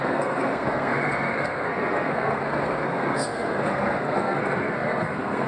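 Audience applause: a dense, steady wash of many hands clapping, with crowd voices mixed in.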